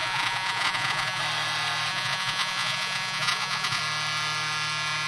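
Arena goal horn sounding one long, steady, many-toned blast for a home-team goal, over crowd noise.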